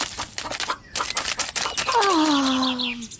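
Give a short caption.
Chicken clucking over quick sharp clicks like pecking at grain.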